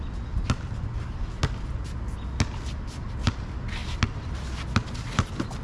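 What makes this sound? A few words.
basketball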